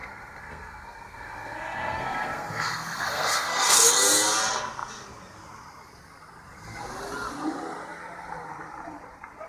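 Car engine accelerating past close by, rising in pitch and loudest about three and a half seconds in, then fading; a second, quieter car pass follows around seven and a half seconds in.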